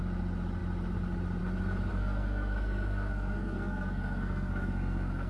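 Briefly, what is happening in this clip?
Car engine running steadily, its pitch shifting a little as it goes.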